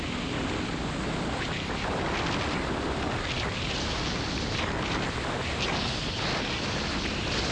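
Wind buffeting the microphone of a helmet camera while riding over a dirt track: a loud, steady, rough rumble with short crunching streaks from the tyres on gravel.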